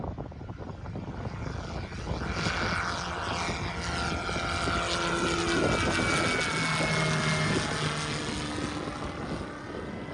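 Zenith 750 light aircraft with a Viking 130 engine flying low past and climbing away. The engine-and-propeller drone swells from about one and a half seconds in and its pitch drops as the plane passes overhead.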